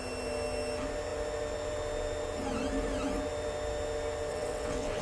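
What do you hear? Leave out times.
Alfawise U10 3D printer printing in PLA: its stepper motors whine in tones that change pitch with each move of the print head, gliding briefly between moves, over a steady hum.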